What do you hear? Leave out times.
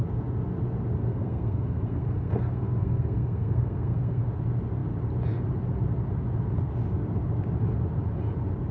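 Car in motion heard from inside the cabin.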